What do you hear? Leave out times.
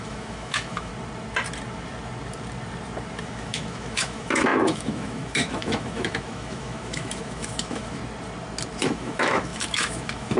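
Ibanez DE7 delay pedal's metal enclosure and circuit board being handled and taken apart by hand: scattered clicks, taps and short metallic rattles.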